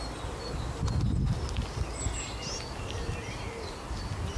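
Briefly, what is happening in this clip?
Outdoor garden ambience: scattered faint songbird chirps and short whistled glides over a steady low background.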